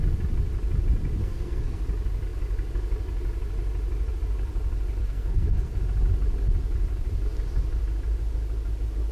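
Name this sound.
rumble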